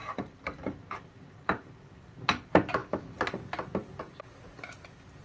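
Metal spoon clinking and scraping against a stainless steel pot while stirring thick oatmeal, in quick irregular clicks that thin out near the end.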